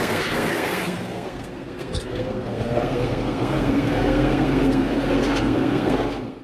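Case IH Farmall 115U tractor engine running, heard from inside the cab, its note climbing a little in the second half, then fading out at the very end.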